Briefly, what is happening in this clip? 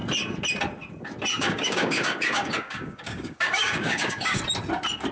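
Steel disc-housing hood of a wood chipper being swung shut and fastened by hand: a run of irregular metal knocks and clanks.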